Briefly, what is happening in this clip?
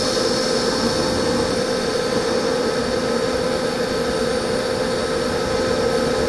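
TIG welding arc burning on automotive sheet steel while filling a hole.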